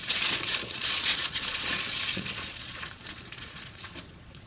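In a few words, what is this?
packing material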